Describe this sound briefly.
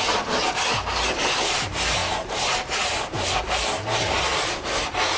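Coarse 80-grit sandpaper on a hand sanding block rasping over hardened body filler on a composite racing shell's hull, in quick, even back-and-forth strokes: the filler is being shaped and faired to the hull's contour.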